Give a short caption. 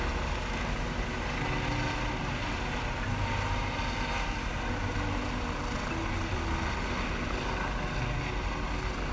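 Helicopter hovering close by, a steady, even rotor and engine noise.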